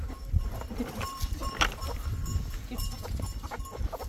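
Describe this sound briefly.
Goats bleating now and then in a farmyard, mixed with low human voices.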